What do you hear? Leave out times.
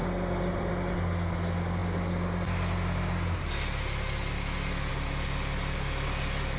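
Forklift engine running steadily under load as it creeps forward carrying an engine on its forks. Its tone shifts in steps several times as the throttle changes.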